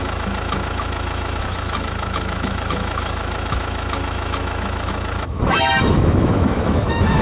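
Tractor engine running steadily. About five seconds in, a horn toots briefly and the engine gets louder and rougher.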